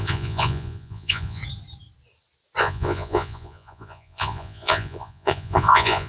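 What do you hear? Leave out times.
Close-miked eating sounds of a man eating balut (fertilised duck egg) with a metal spoon: wet chewing and mouth sounds with sharp clicks of the spoon.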